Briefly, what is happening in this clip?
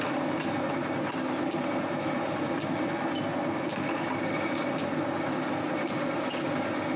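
Scattered light metallic clicks of brass and steel gear blanks being handled and slid onto a mandrel in a lathe chuck, over a steady machine hum.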